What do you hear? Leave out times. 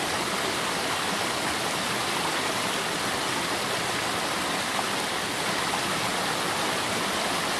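Steady rush of running water.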